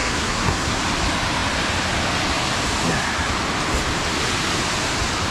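Waterfall rushing steadily: an even, constant wash of falling water.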